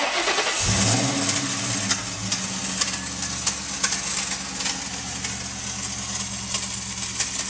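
Ford Mustang engine turned over by its starter and catching about half a second in, then running steadily with a constant noisy whirr over the engine note. The noise is the starter not fully disengaging and dragging on the flywheel.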